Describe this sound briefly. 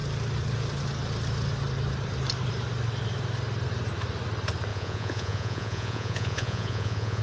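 Beach ambience: a steady low rumble, likely wind on the microphone, over a faint wash of gentle surf.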